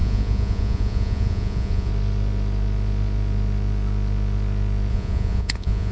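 Steady electrical hum with a hiss from the recording microphone, and a single sharp click about five and a half seconds in, as a mouse button is clicked.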